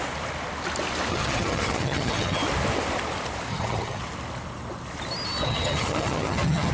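Sea surf washing on a sandy beach under a steady hiss of wind, with gusts of wind buffeting the microphone at the start and again near the end. Two faint, short, high chirps come in the middle.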